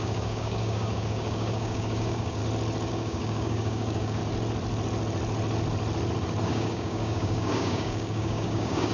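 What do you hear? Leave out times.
Drag-racing car engine idling loudly and steadily.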